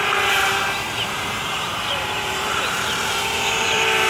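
Distant steady hum of the E-Flite X-VERT VTOL's electric motors and propellers in flight, the pitch dipping slightly near the end.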